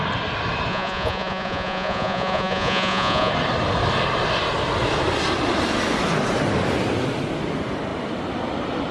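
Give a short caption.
Twin-engine jet airliner passing low overhead on its landing approach.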